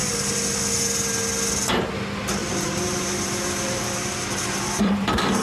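Chain-driven steel log deck running with a steady mechanical hum, and wooden knocks as logs shift and roll on it. The two loudest knocks come close together near the end.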